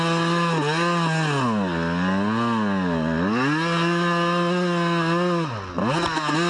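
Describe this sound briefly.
Honda CR125 dirt bike's 125cc two-stroke single-cylinder engine being ridden, its revs rising and falling over and over as the throttle is worked.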